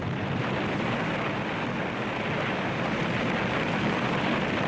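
Steady, dense rushing noise of a combat sound track over scenes of explosions and fires, coming in suddenly at full level.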